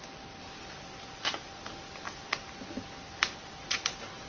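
A few faint, sharp clicks and ticks of fingers and nails handling a strip of washi tape, scattered over the last three seconds.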